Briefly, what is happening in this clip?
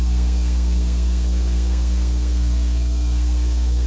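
Steady low electrical mains hum with a buzz of evenly spaced overtones, over a blank black stretch of old videotape with no programme sound.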